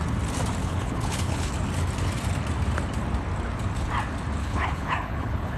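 Outdoor park ambience: a steady low rumble, with a few faint short yelps about three and a half to four and a half seconds in.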